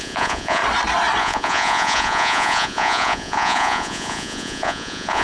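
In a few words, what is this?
spoon stirring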